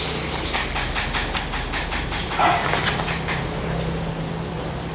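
Rough collie puppies playing on a concrete floor: a run of light clicks from paws and claws, with a short puppy yip about two and a half seconds in, over a faint steady low hum.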